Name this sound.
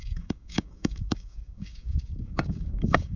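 knocks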